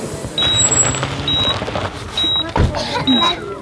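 Medical patient monitor beeping a short, high tone about once a second, steady and even. Faint voices murmur underneath, with a single dull thud a little before the end.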